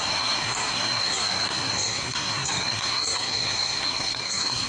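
A horse's hooves clip-clopping at a steady pace, about three strikes a second, over a steady high-pitched tone and a low rumble.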